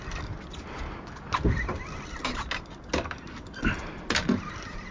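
Wind and sea noise aboard a small boat, broken by a string of short, irregular whirs and clicks from spinning reels being worked against hooked fish.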